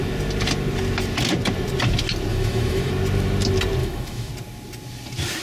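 Toyota RAV4 gear shifter clicking as it is moved into neutral, a sharp click about one and a half seconds in and a couple of lighter ones after. Under it, a steady mechanical hum from the car fades away about three and a half seconds in.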